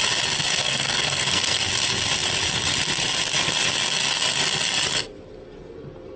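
Electric arc welder laying a bead on thick steel with the power turned up: a loud, steady crackling hiss that cuts off suddenly about five seconds in as the arc is broken.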